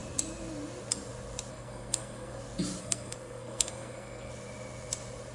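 Computer mouse clicking: about a dozen sharp, irregularly spaced clicks while spline vertices are selected and dragged, over a steady low electrical hum.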